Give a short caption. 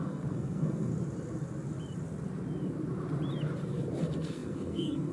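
Outdoor ambience: a low rushing noise that swells and fades.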